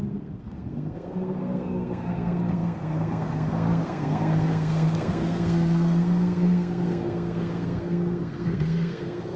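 Belassi B3R Sport jet ski's 315 hp engine at speed as it runs past, growing louder to a peak in the middle and fading as it pulls away, with the hiss of its spray at the loudest point.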